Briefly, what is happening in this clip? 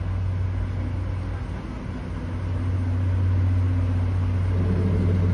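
JNR DE10-class diesel locomotive's V12 diesel engine running at idle: a steady low drone.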